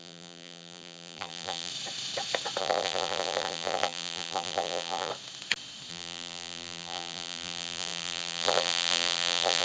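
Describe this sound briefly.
Chopped spring onion and garlic sizzling in hot oil in a nonstick pan, with a wooden spoon clicking and scraping as it stirs them. Later, a steady sizzle as the oyster-sauce mixture boils in the pan.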